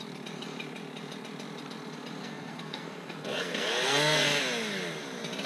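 Chainsaw running at idle, then revved up and back down about three and a half seconds in, and revved up again near the end.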